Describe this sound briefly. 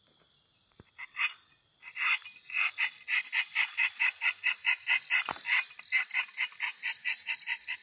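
Rubber-tapping knife shaving a thin strip of bark from a rubber tree.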